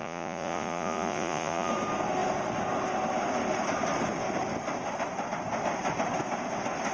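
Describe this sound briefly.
New Holland CS6050 combine harvester running while it cuts rice: a steady mechanical din of engine and threshing machinery. It grows a little louder as the machine drives its header up close.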